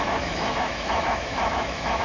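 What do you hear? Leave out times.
Thameslink Class 700 electric multiple unit passing through a station at speed.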